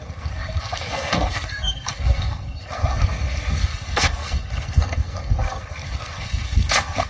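Water splashing and dripping as a cast net is hauled up out of a shallow pond, with three sharper splashes about a second in, halfway through and near the end, over a low rumble.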